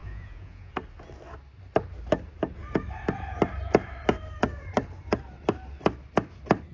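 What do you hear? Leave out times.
A serrated knife cutting cake in a metal baking tray.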